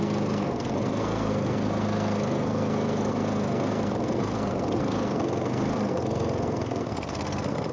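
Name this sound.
lawnmower engine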